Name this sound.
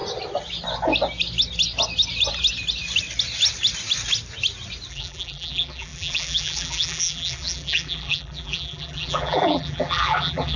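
chicken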